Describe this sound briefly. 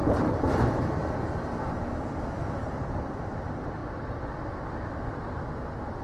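Elevated subway train running along the steel viaduct overhead, a steady loud noise throughout.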